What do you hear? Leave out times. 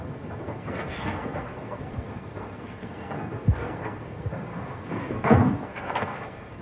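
A candlepin bowling ball is delivered with a loud thud onto the wooden lane and rolls.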